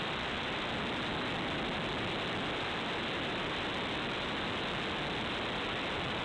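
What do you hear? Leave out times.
Loud, steady rushing noise picked up by a camera on a ParkZone T-28 Trojan electric RC plane in flight: wind over the microphone and the running motor and propeller, blurred together into an even hiss.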